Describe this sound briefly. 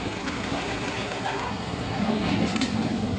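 A motor vehicle's engine running steadily at idle.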